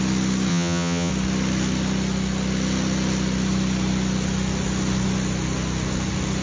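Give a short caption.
Pressure washer running steadily: a constant machine drone from its motor and pump, with the hiss of the high-pressure jet from the lance striking wet asphalt.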